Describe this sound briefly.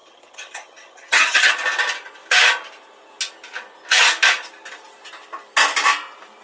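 Metal parts of an air-conditioning unit being pulled apart by hand: irregular sharp metallic clanks and rattles of sheet metal and coil, a dozen or more.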